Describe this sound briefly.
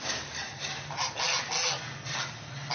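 Domestic white geese honking.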